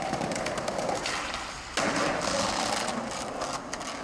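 Skateboard wheels rolling over rough pavement with small clicks, and one sharp clack of the board striking the ground about two seconds in.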